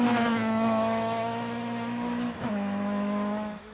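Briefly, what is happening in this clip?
Toyota Starlet rally car engine running hard at high revs as it passes close, its note sagging slightly.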